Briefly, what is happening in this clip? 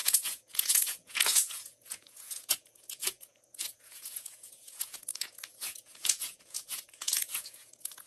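Glossy slime being kneaded, pressed and pulled apart by hand, giving a dense run of irregular sticky pops and crackles.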